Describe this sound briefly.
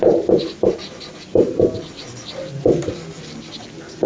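Marker writing on a whiteboard: a string of irregular short strokes and taps as words are written out.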